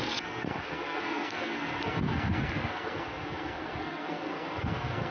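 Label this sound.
piping bag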